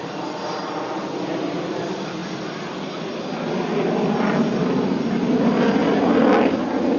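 Jet noise from a Sukhoi Su-30MKM's twin AL-31FP turbofans as the fighter manoeuvres overhead. It builds about halfway through and is loudest near the end.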